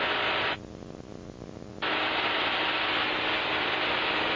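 Aircraft radio static heard over the headset audio: a short burst of hiss at the start and a longer, steady one from about two seconds in that cuts off near the end, with no voice in it.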